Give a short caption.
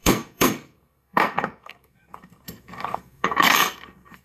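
A hammer tapping a small steel die used as a punch, driving the rivet pin out of a bicycle chain link on a wood block.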